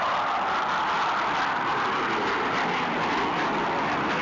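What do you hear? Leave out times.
F/A-18C Hornet's twin GE F404 turbofan engines at takeoff power during the takeoff roll and liftoff.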